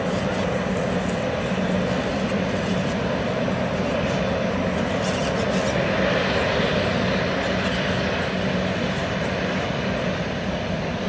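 Jet engines of an Emirates Airbus A380 running at taxi idle: a steady rumble with a constant low hum.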